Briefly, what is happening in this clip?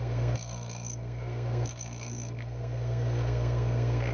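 Craftsman 6-inch variable-speed bench grinder running steadily at its top speed with a coarse 46-grit wheel.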